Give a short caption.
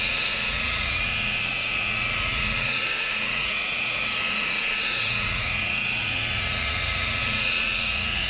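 DeWalt rotary polisher with a wool pad running steadily while cutting compound on car paint, its whine wavering slightly in pitch under load.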